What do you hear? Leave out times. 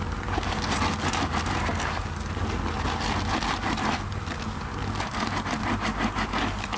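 Wet, mushy soap lather squeezed and kneaded by rubber-gloved hands: a continuous squishing and crackling made of many small pops of foam, rising and falling with each squeeze.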